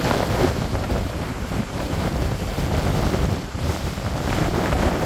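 Strong wind buffeting the microphone: a heavy, uneven low rumble with a hiss that swells and fades in gusts.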